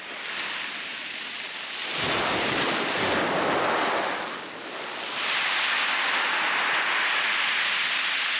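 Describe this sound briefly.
Surf breaking on a shingle beach: a loud hiss that swells with each wave.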